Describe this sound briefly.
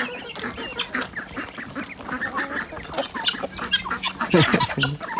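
A flock of backyard poultry clucking and calling, many short overlapping calls.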